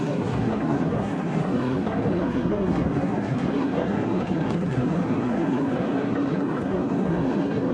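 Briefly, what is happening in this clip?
Canadian National freight train's diesel locomotive sounding its multi-note horn as it approaches.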